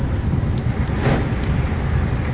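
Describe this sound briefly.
A car driving on a wet road, heard from inside the cabin: a steady low rumble of engine and tyres.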